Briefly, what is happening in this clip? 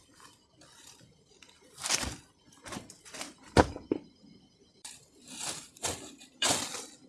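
Stones being moved by hand and knocking together in scattered sharp clinks. Later, a curved blade scrapes and hacks at stony soil and dry leaf litter in longer, rougher bursts.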